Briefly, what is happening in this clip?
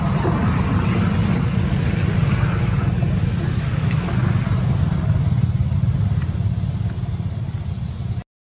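A motor vehicle engine running nearby.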